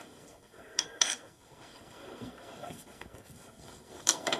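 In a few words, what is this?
hand tools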